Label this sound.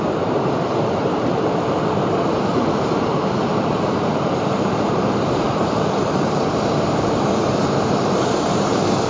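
train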